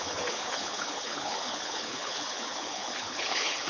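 Steady outdoor background hiss, strongest in the high range, with a faint short squeak about one and a half seconds in.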